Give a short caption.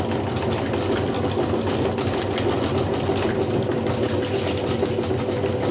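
A plate knocks down on a wooden table.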